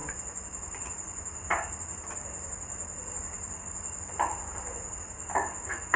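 A few faint computer mouse clicks, a second or more apart, over a steady high-pitched whine and a low hum.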